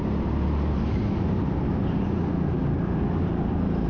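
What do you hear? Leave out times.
Onboard sound of a racing go-kart's engine running steadily at speed over a continuous rush of noise. Its pitch rises and falls gently through the corners.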